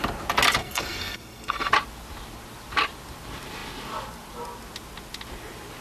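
A few sharp clicks and knocks, loudest about half a second in, then fainter ticks, from hands working a car stereo head unit. The newly wired speaker gives no sound.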